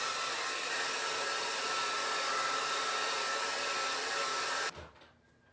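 Handheld hair dryer blowing steadily, a loud even rush of air with a thin whine running through it. It cuts off abruptly about four and a half seconds in.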